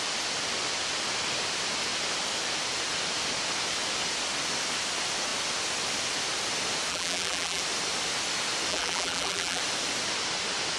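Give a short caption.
Dry ice blaster nozzle firing a jet of compressed air and dry ice pellets onto a lacquered metal machine part, a loud steady hiss as it blasts grease and grime off the finish.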